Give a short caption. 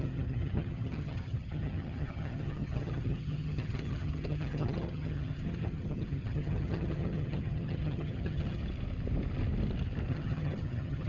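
Wind buffeting the microphone while a mountain bike is ridden over rough ground, its tyres rumbling and the bike rattling with frequent small knocks.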